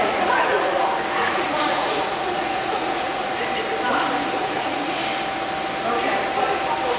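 Indistinct voices of several people talking in a large indoor hall, over a steady high-pitched hum.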